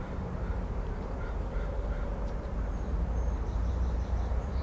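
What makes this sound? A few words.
waterfowl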